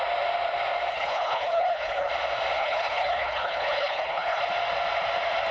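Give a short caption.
Superstar 3900 export 11-meter CB radio's speaker putting out steady receiver static with the squelch open, a loud even hiss with a faint steady tone underneath.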